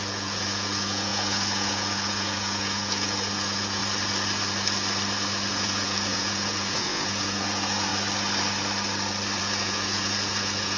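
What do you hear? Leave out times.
Electric juicer-style grinder running steadily, its motor humming without a break as it grinds roasted cacao nibs into liquid cocoa mass.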